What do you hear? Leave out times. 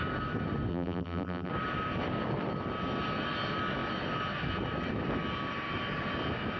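Boeing C-17 Globemaster III's four Pratt & Whitney F117 turbofan engines at low taxi power as the aircraft rolls slowly past: a steady jet whine over a low rumble.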